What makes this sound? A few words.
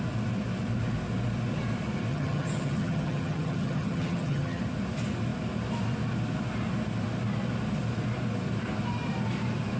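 frying pan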